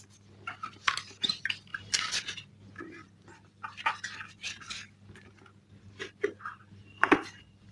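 A foam pad rubbing cutter polish over a motorcycle helmet's hard shell to buff out small scratches: irregular scratchy scrubbing strokes, with one sharper stroke about seven seconds in. A faint steady low hum runs underneath.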